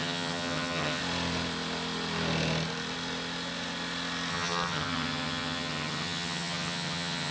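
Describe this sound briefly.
Handheld electric jigsaw cutting through a thick camphor-wood board, running steadily.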